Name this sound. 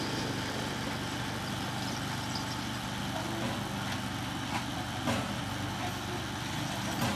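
small engine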